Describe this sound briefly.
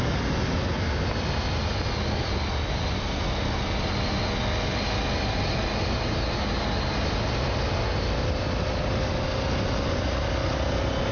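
Honda Africa Twin's twin-cylinder engine running steadily on a ride along a concrete lane, its pitch drifting slightly up and down with small changes in speed. Wind noise rushes over the onboard microphone.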